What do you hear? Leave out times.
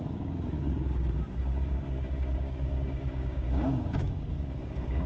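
Motorcycle engine running steadily.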